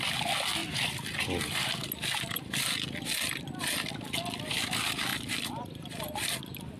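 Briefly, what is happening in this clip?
Stainless-steel beach sand scoop lifted out of shallow seawater and shaken: water sloshing and draining out through its holes, with pebbles and shells clicking and rattling against the metal.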